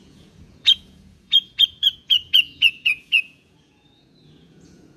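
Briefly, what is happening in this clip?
Cucak jenggot bulbul (Alophoixus bres) singing.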